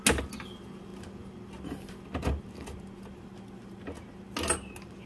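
Screwdriver clicking and scraping against the metal bottom plate and wiring box of a garbage disposal: three sharp clicks about two seconds apart, over a faint steady hum.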